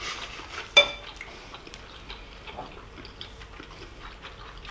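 Metal forks clinking and scraping against ceramic pasta bowls as people eat, with one sharp ringing clink about a second in and faint light taps after it.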